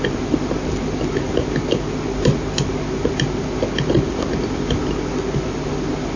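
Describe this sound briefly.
A pointed metal tool scraping and picking hardened glue off a small circuit board: irregular small scratches and clicks.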